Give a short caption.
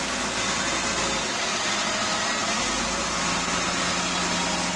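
Volvo B6LE single-decker diesel bus pulling away and driving past.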